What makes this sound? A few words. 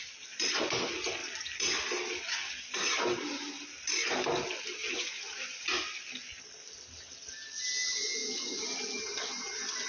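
spatula and pan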